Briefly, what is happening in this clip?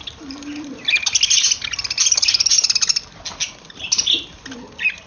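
A flock of budgerigars chattering and chirping.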